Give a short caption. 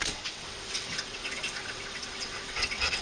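Kitchen knife cutting the rib bones away from a spotted mackerel fillet on a plastic cutting board: faint scraping and scattered clicks and taps of the blade against the board.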